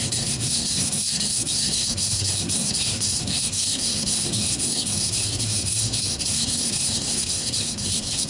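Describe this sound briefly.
Tojiro 150 mm petty knife, Shirogami white steel No. 2, being stroked rapidly back and forth on a wet whetstone: a steady, rhythmic grinding rasp of steel on stone as the edge bevel is sharpened.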